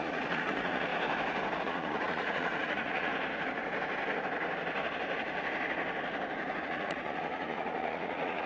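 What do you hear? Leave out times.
A steam locomotive pushing at the rear of a heavy freight train on a gradient. Its exhaust and the running noise of the train are loud.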